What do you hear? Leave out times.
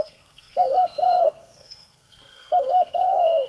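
Spotted dove cooing over and over: low coos in phrases of two or three notes.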